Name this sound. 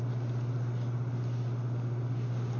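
hum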